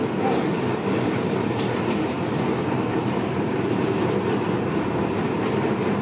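Motorised sugarcane juice press running, its rollers and gears rattling steadily as a stalk of sugarcane is fed through and crushed.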